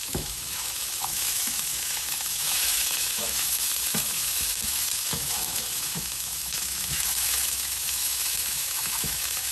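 Strips of bottle-gourd skin, broccoli and peas sizzling as they fry in a pan, with a spatula stirring them and clicking against the pan now and then.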